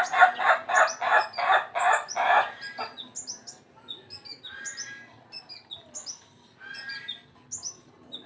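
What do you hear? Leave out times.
Ayam ketawa (Indonesian laughing chicken) rooster crowing its long stuttering crow: a quick run of repeated notes that sounds like laughter.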